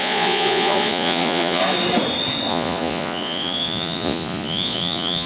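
Fire apparatus engines and pumps running at a fire scene. A steady hum gives way about a second in to a rougher, noisier rumble, with a few short, high rising tones near the end.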